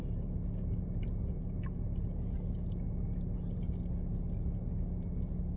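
A person chewing a fried cheesecake bite with a few faint small clicks. Under it is a steady low hum of the car cabin.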